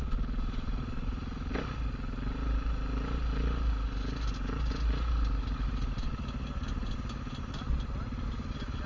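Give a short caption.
Several dirt bike engines idling together at a standstill, a steady running hum.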